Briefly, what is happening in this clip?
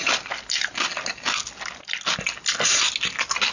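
Close-miked eating of spicy mixed noodles with aged kimchi.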